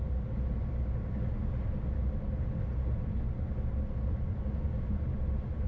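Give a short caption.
Steady low drone of a Scania S500 truck cruising at highway speed, heard from inside the cab: engine hum and tyre noise with a faint steady whine over it.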